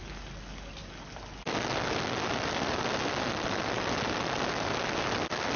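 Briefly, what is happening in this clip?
Steady rain, a soft even hiss.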